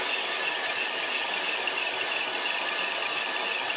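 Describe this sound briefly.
Single-screw snack food extruder running steadily in production, a mechanical whir with a fast, even ticking over it.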